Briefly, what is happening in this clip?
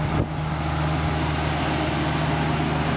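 Lamborghini Gallardo V10, an Underground Racing build, idling steadily.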